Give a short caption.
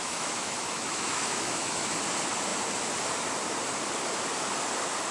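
Small surf breaking and washing up a sandy beach.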